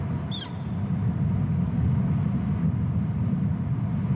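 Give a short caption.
Steady low rumble of wind on an outdoor nest-cam microphone, swelling and easing, with three short, high-pitched bird calls.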